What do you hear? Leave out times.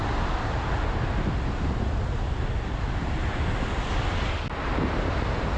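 Strong storm wind buffeting the microphone with a steady low rumble, over heavy storm surf breaking on a beach.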